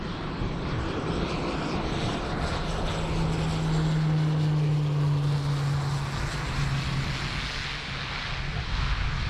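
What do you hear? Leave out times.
Cessna 208 Caravan's PT6A turboprop and new five-bladed propeller passing low on landing approach.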